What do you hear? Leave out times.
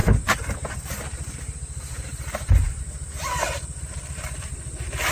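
Knocks and clatter of folding car-camping leveling boards being lifted and handled in an SUV's cargo area.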